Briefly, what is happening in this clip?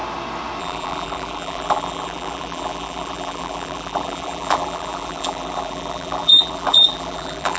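Fire alarm control panel going through a system reset.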